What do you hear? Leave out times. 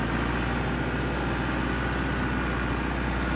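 Farm tractor's diesel engine running steadily, heard loud from the driver's seat.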